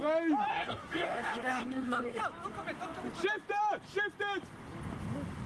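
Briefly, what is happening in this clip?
Rugby players shouting calls to one another during play, several raised voices overlapping.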